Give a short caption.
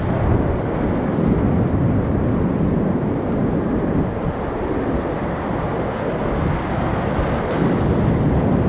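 Whitewater rapids rushing loudly and steadily around a kayak running a steep mountain creek.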